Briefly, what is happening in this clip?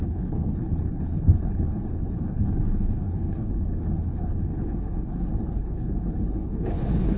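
Automatic tunnel car wash machinery running, heard from inside the car: a steady low rumble with water spraying on the glass.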